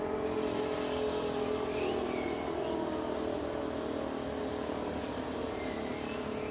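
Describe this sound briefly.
Civil-defence motor siren sounding a steady tone made of several close pitches, slowly getting quieter.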